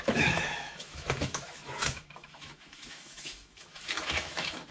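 Packing tape being pulled off a cardboard box by hand, with cardboard rustling and a rasp near the start, and a few knocks and clicks as the plastic spanner tray comes out of its cardboard sleeve.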